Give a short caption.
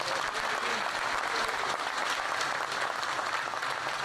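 A large group applauding: many people clapping at once in a steady, dense patter, in a tiled indoor pool hall.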